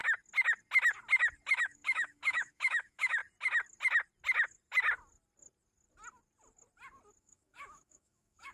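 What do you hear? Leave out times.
Female grey francolin calling.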